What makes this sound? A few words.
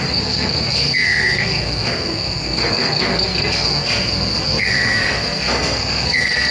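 squirrel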